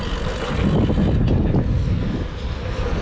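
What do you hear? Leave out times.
Steady low rumble of wind on the microphone and bicycle tyres rolling on asphalt, swelling a few times as motor vehicles pass on the road alongside.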